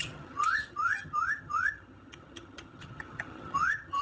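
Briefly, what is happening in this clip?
Alexandrine parakeets calling.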